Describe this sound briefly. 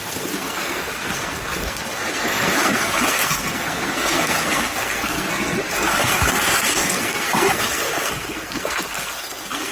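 Small lake waves lapping and splashing against a stone shore edge, coming in irregular surges.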